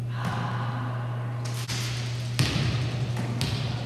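Volleyballs being set by hand and bouncing on a hardwood gym floor: a series of separate thumps, the loudest about two and a half seconds in. A steady low hum runs underneath.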